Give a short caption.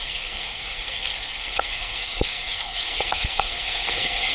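Radio-controlled model speedboat running fast across the water.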